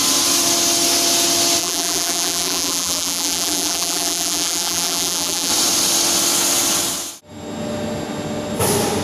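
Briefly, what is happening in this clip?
Automated beam-welding gantry at work: a loud steady hiss over a constant hum.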